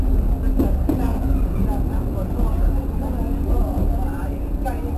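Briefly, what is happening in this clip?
A JR West 103 series electric train running, heard from its cab.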